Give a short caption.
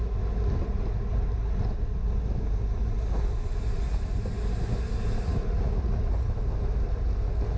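Wind rushing over an action camera's microphone on a road bike ridden at race speed: a loud, steady rumble with a few faint ticks.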